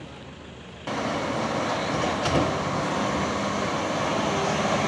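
Diesel engine of a flatbed truck running hard, under load on a steep muddy, unpaved climb; it comes in suddenly about a second in, after a quieter stretch of distant vehicle noise. A single sharp knock sounds about two and a half seconds in.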